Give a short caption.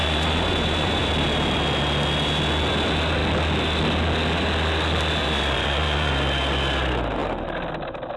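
WLtoys V912 RC helicopter's electric motor and rotor running, picked up by the camera mounted on it: a loud steady drone with a high motor whine.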